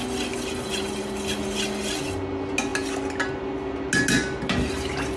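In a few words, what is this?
spoon stirring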